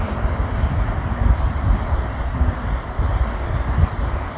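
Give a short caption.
A steady low rumbling background noise, with no clear pitch or rhythm, that rises and falls a little in loudness.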